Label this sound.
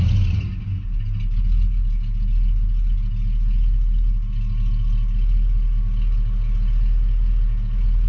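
motorhome engine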